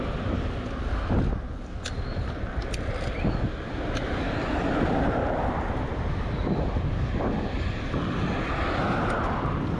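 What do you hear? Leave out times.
Wind rushing over the microphone while riding a bicycle along a road, a steady noisy rush over a low rumble that swells up in a few slow waves.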